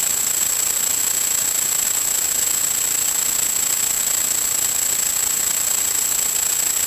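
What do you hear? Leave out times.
Steady static hiss, strongest in the highs, with a thin constant high-pitched whine: the noise of an analog 1.2 GHz FPV video link's audio channel, carrying no other sound.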